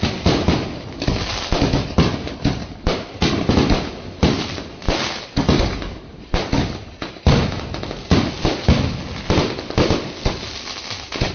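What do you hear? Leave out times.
Fireworks going off in a continuous rapid barrage: dense, irregular bangs and crackling from aerial bursts with no real pause.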